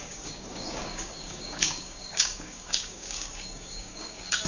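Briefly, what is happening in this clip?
Close-up mukbang eating sounds: a person chewing and smacking on mouthfuls of rice and smoked pork, with many short, faint clicks of wet mouth noise and fingers mixing rice in a steel plate.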